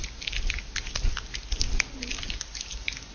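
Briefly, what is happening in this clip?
Shaving foam crackling faintly close to the microphone: many small, irregular soft clicks and pops.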